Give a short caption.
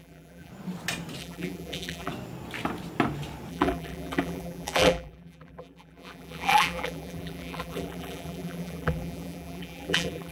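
Machete chopping into the husk of a green coconut: a series of sharp, irregularly spaced chops.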